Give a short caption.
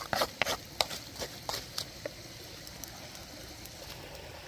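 A run of sharp knocks from a wooden pestle in a clay mortar pounding chillies and shallots.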